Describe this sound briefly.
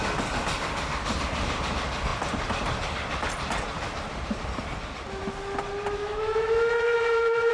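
A two-foot gauge steam train's cars roll past with steady wheel clatter and steam noise.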